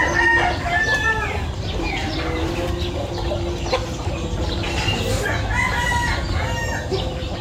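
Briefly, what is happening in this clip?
A flock of chickens clucking while they feed, with roosters crowing several times.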